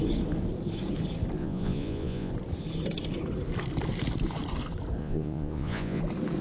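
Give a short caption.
Spinning reel being wound against a hooked fish, its handle and line working in short bursts of ticking, over a steady low hum.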